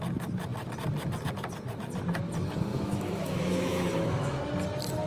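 A car passing by, swelling to its loudest a little past the middle and then fading. Under it, fast light clicking of a screwdriver turning out the mirror-mount screws.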